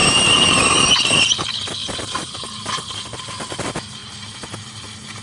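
ECM Technika IV steam wand with a two-hole tip steaming milk in a stainless pitcher: a loud hiss with a high whistling squeal while the milk is stretched. About one and a half seconds in, the whistle stops and it settles to a quieter, steady hiss as the milk rolls.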